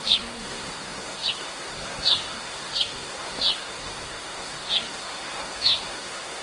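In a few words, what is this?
bird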